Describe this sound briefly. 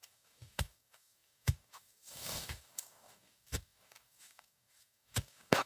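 Irregular sharp knocks and clicks of things being handled, with several short rasping, tearing noises.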